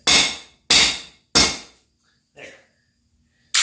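Three sharp hammer blows, about half a second apart, smashing a broken remote clicker on a concrete floor.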